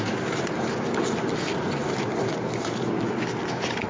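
Baseball trading cards being flipped through by hand: a few faint, scattered ticks of card edges over a steady room hum.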